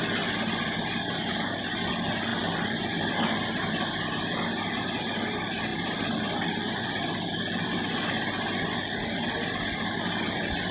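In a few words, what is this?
machine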